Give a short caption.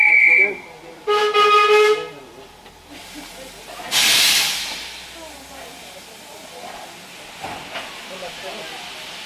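Whistles from a heritage steam train at a station: a short, shrill whistle.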